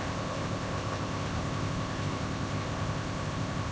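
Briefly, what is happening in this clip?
Rebuilt Pratt & Whitney R-1830 fourteen-cylinder twin-row radial aircraft engine firing up and running loudly on a test stand, turning a four-blade propeller.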